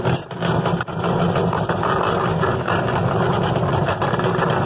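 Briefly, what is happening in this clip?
Scroll saw running, its blade cutting slowly through a thick poplar blank (about 1.25 inches) for a compound cut. The sound is steady and rapid.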